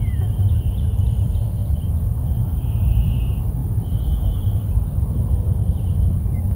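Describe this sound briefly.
Summer pond-side ambience.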